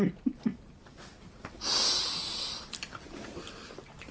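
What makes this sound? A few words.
breathing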